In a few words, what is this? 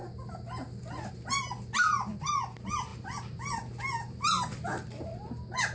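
puppy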